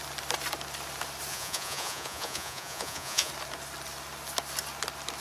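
A hoe working soil: scattered, irregular light ticks, taps and scrapes as the blade strikes and drags the earth and small clods patter down.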